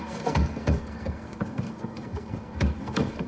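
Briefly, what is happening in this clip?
Tesla Model S rear door-handle assembly knocking and clattering against the door's inner panel as it is jiggled loose by hand after its four bolts are out: a run of irregular clicks and knocks.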